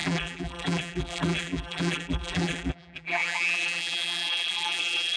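Five or six evenly spaced strokes, about one every half second, from a tool worked along the floor at the base of a cabinet. After a brief break, a cordless power tool whines up to speed and runs steadily at a high pitch.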